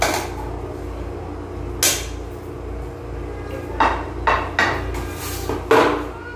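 Dishes clattering: a plate and serving utensils clink and knock against a metal pot as rice is scooped onto the plate, then the plate is set down on the counter. About half a dozen separate knocks, the loudest about six seconds in, over a faint steady hum.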